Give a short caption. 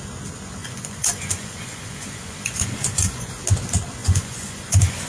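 Keystrokes on a computer keyboard as a password is typed.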